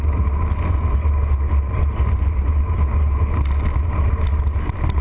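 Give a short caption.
Mountain bike riding over a dirt singletrack, heard through a bike-mounted camera: a steady low wind rumble on the microphone with frequent small rattles and knocks from the trail.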